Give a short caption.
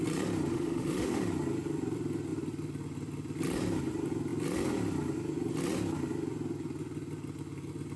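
Scooter-based 250cc L-twin engine running on a bench while its carburettors are adjusted.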